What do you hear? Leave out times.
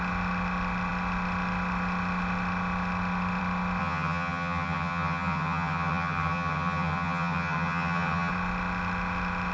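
BMW K1600 GTL's inline-six engine running at a steady highway cruise, its pitch holding constant, over a rough low rumble of wind and road noise.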